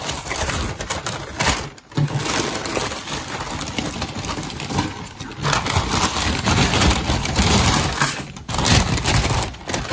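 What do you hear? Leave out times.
Parcel packaging crinkling and rustling as it is handled and unwrapped, in irregular bursts with short pauses.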